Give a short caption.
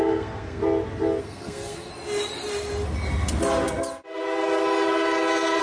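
Diesel locomotive air horns sounding in chords.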